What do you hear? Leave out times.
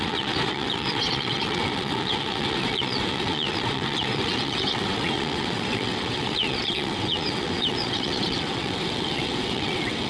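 Wild birds chirping and calling: many short, high chirps scattered throughout, with a few denser flurries of calls, over a steady low background rush.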